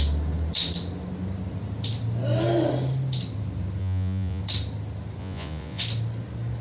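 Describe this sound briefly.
A child snapping her fingers.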